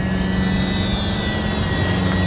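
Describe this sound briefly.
E-flite UMX Champ S+ radio-controlled airplane in flight: its small electric motor and propeller give a steady high whine that drifts slightly in pitch, over a low steady rumble.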